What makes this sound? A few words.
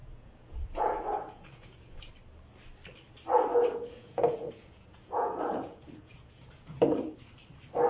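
dog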